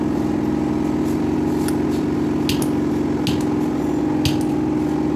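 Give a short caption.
A steady mechanical hum runs throughout, with a handful of sharp metallic clicks and taps as copper refrigerant tubing and tools are handled.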